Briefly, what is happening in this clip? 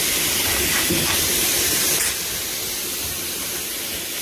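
Steady sizzle of food frying in a pan.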